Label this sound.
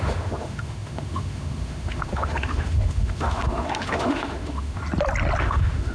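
kayak paddle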